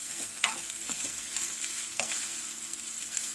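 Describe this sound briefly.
Lamb fried rice sizzling in a non-stick frying pan as a wooden spatula stirs and scrapes through it, with about five sharp knocks of the spatula against the pan.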